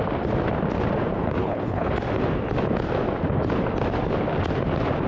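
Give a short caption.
Fireworks going off without pause: countless bangs and crackles overlap so densely that they never fall silent, at a steady loudness throughout.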